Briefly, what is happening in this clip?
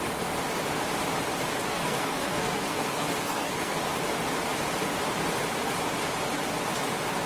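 Falling water making a steady, even rush.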